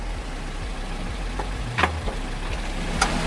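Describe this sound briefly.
A low, steady rumbling drone that slowly grows louder.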